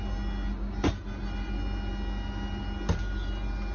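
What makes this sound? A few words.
glass impact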